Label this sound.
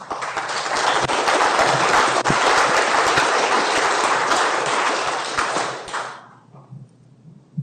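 audience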